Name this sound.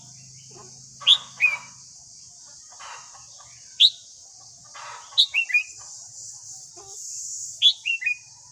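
bulbul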